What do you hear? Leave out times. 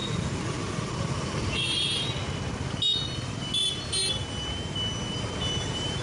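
Street traffic heard from a moving motorcycle: a steady low rumble of engine and road.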